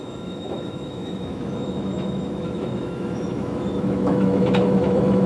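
Steady industrial machinery noise, a rumble with a hum that grows gradually louder, strongest in the last couple of seconds.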